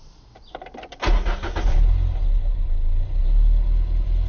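Renault 9's 1397 cc four-cylinder petrol engine being started: a brief burst of cranking about a second in, then the engine catches and idles steadily.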